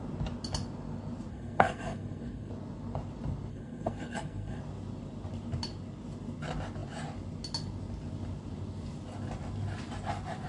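Knife cutting fresh pork sausage into chunks on a wooden cutting board: scattered light knocks of the blade on the board, with some faint rubbing between them.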